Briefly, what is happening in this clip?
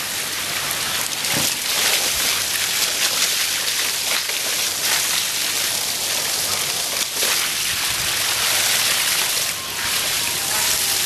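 Water from a garden hose spraying and splashing over a bathing elephant's hide and the wet ground, a steady rain-like hiss.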